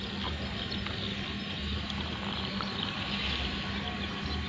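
Outdoor ambience: faint, steady high-pitched chirping of insects or birds over a low steady hum, with a few soft low thumps.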